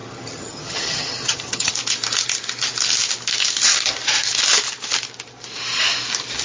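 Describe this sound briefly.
Crinkling and tearing of a baseball-card pack's wrapper as it is opened, mixed with the rustle and light clicks of trading cards being handled and set down on a table, in irregular bursts.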